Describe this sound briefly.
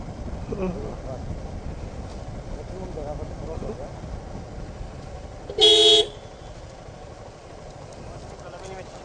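Suzuki Gixxer 250 motorcycle running at low speed, with a steady low engine and road rumble.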